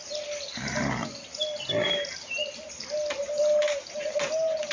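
Birds calling: one bird repeats a low note over and over, and a few higher chirps come in from other birds. Two short rushing noises sound about one and two seconds in.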